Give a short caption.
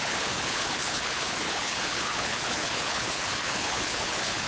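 Steady rainfall: a dense, even hiss of rain with scattered drop ticks.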